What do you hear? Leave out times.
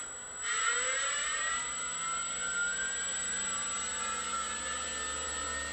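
Spinning-magnet rotor rig running under electric drive: a steady whir with a thin high tone and a low hum.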